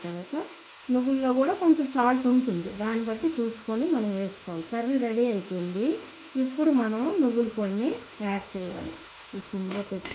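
A woman talking in short phrases, with brief pauses, over a faint sizzle from yardlong beans frying in a pot as they are stirred.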